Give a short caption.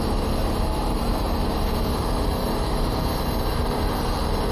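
Dark ambient drone: a dense, steady low rumble with many held tones layered above it, unbroken throughout.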